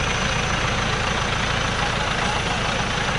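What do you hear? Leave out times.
Loaded Hoa Mai logging truck's diesel engine running hard as it strains to climb out of deep mud.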